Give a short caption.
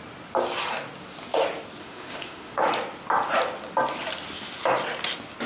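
A wooden spoon stirs pasta and sauce in a frying pan, with irregular scrapes and knocks against the pan.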